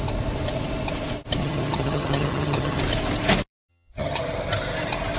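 Car turn-signal indicator ticking steadily, about two to three clicks a second, over the low hum of the engine and road noise inside the car. The sound drops out completely for a moment about three and a half seconds in.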